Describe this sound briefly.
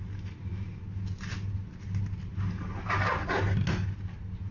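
Plastic cling film crinkling and rustling in irregular bursts as it is wrapped and pressed around a soft salad roll, over a low steady hum.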